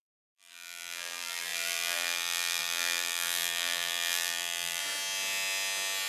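Philips electric beard trimmer buzzing steadily as it trims a moustache, fading in about half a second in.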